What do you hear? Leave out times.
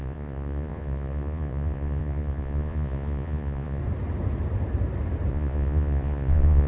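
Ocean waves washing and breaking, with wind rumbling on the microphone.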